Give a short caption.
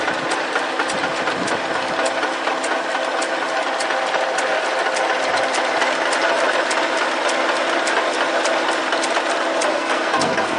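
AV Carroll Machine metal lathe running under power from its single-phase electric motor through the belt drive and gearbox.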